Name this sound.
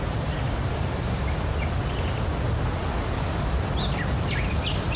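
birds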